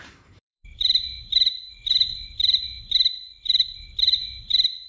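A cricket chirping in an even rhythm, about two short high chirps a second, starting about a second in after a brief silence.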